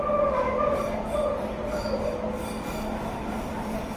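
London Underground 1973 Tube Stock train running, heard from inside the carriage: its wheels squeal on the rails in several wavering high tones over a steady low hum and rumble. The squeal fades near the end.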